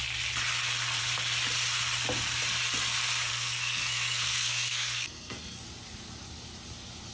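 Tomahawk steak searing in a hot pan: a steady frying sizzle with a few small pops and spits. It cuts off abruptly about five seconds in, leaving a much quieter steady background.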